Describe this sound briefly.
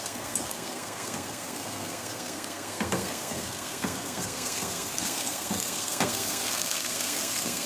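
Raw chicken pieces sizzling steadily in hot oil in a non-stick kadhai. A few sharp knocks come from the spatula against the pan as it is stirred.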